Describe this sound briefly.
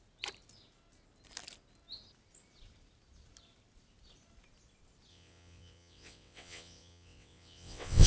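Tits bathing in a shallow metal bird-bath dish: short splashes and wing flutters in the water come in scattered bursts.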